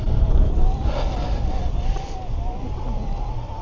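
Wind buffeting the microphone as a steady low rumble, with a faint thin whine that wavers slightly in pitch underneath.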